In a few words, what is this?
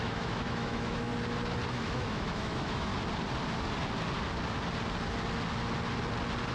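race car engine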